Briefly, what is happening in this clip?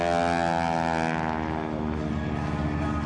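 The Showcat aerobatic biplane's Pratt & Whitney R-985 radial engine and propeller running hard through a manoeuvre.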